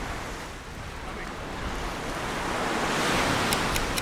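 Ocean surf breaking on the beach, swelling to a loud wash about three seconds in. Near the end comes a run of quick sharp clicks, about four a second.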